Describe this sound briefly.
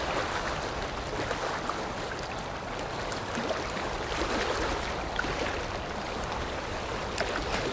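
Steady rushing of running water, swelling and easing irregularly, with no pitched sounds in it.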